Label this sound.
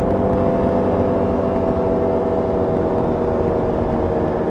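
ultralight trike engine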